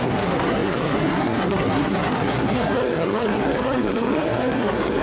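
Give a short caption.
Helicopter in flight heard from aboard: a loud, steady rush of rotor and engine noise on a camcorder microphone.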